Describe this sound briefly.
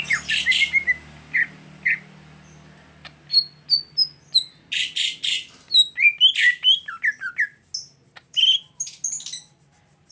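Male greater green leafbird (cucak hijau) singing: bursts of quick chirps and whistled notes, in phrases broken by short pauses, over a faint low hum.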